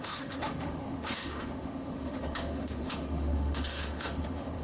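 Steel exhaust pipe and flange clinking and scraping against the truck's frame as they are test-fitted by hand, with about seven short irregular clinks. A steady low hum runs underneath.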